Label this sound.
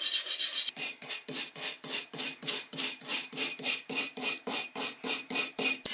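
wire brush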